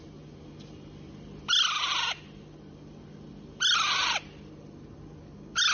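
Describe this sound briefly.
Young Alexandrine parakeet calling over and over.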